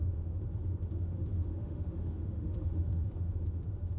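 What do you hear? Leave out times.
Steady low rumble of a car driving, heard from inside the cabin: road and engine noise at an even level with no change in speed.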